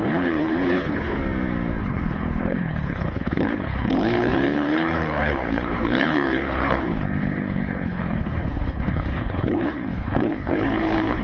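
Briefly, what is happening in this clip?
Honda CRF250 motocross bike's single-cylinder four-stroke engine at full race pace, revving up hard and dropping off again and again as the rider accelerates, shifts and backs off through the turns.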